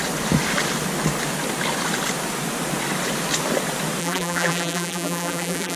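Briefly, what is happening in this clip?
Steady rush of shallow river riffles running over rocks, with a few faint short clicks.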